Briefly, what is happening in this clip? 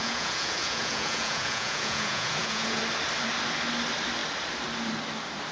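Model trains running on the layout, a Hornby class 31 diesel and a Helmingham Hall steam locomotive: a steady whirring hiss from the electric motors and wheels on the rails, with a faint hum that comes and goes.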